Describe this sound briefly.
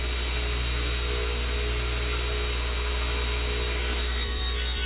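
Table saw motor running with a steady hum while its blade cuts through boards on a crosscut sled.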